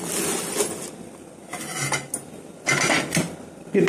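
Scattered light clicks and rustles of kitchen handling, as hands move steel bowls and a plate of fresh coriander leaves. A voice starts just before the end.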